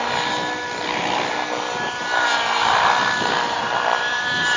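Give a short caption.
Hirobo Freya 90 radio-controlled model helicopter flying aerobatics: its glow engine and rotor blades run steadily, with the engine note rising and falling over and over as it manoeuvres.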